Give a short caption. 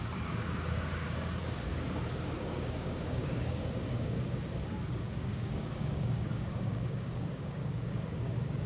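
Steady outdoor background noise.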